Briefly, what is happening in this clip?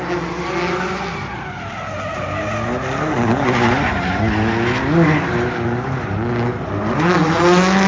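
Drift cars' engines revving hard, the pitch climbing and dropping again and again as the throttle is worked, over tyres squealing and screeching under sustained wheelspin.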